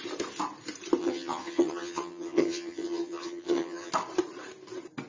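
A hand stirring thick, fermented rice batter in a stainless steel bowl: irregular strokes, several a second, with light knocks against the steel. The stirring stops a little after five seconds in.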